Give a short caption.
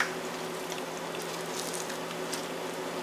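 Soft, wet squishing of hands tearing meat and skin off a rotisserie chicken.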